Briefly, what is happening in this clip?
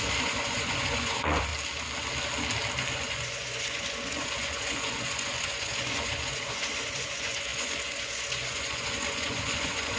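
Marinated chicken leg piece sizzling as it is held in tongs directly in an open gas-stove burner flame to char it, over the burner's steady hiss.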